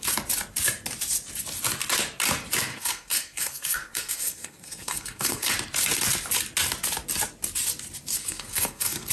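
A deck of oracle cards being shuffled by hand: a continuous run of quick, irregular clicks.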